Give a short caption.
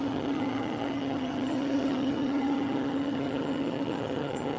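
A nearby engine running steadily, a low hum that holds one pitch without change.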